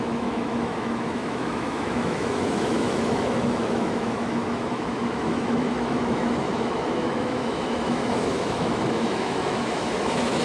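Tokaido Shinkansen 700 series train moving past the platform at low speed: a steady rolling rumble with a low, even hum, growing slightly louder near the end.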